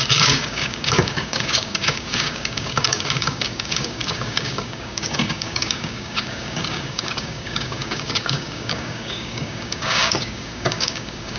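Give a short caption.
Small metal valve parts being handled.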